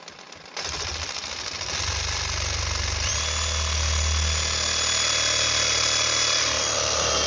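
Reciprocating saw cutting through white PVC pool pipe. It starts in short stabs, then runs steadily from about half a second in, and its motor whine steps up in pitch partway through.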